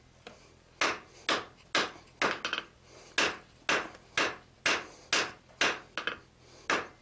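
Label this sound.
hammer on anvil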